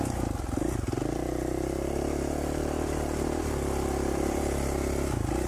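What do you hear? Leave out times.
Dirt bike engine running on a single-track trail, its pitch rising and falling with the throttle.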